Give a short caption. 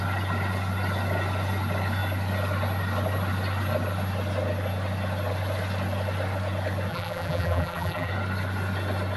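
Borewell drilling rig and its air compressor running steadily and loudly, with a hiss and spatter of compressed air blowing water up out of the newly struck bore. The gush is the water yield being tested, about two inches of flow.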